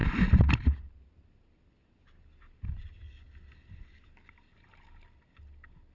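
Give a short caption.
Paddleboard moving on calm water.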